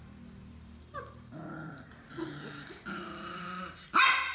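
Small puppy growling in a series of short, low growls from about a second in, then letting out one loud, sharp yap near the end: a young puppy putting on an aggressive, challenging display.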